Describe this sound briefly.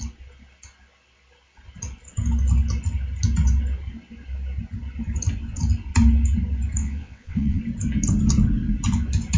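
Computer keyboard typing in quick runs of keystrokes.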